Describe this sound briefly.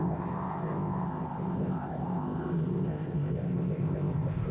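Stock hatchback autograss cars running on the dirt oval, their engines at fairly steady revs with the pitch dipping and rising now and then.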